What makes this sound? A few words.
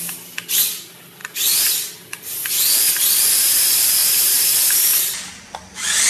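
RC car motor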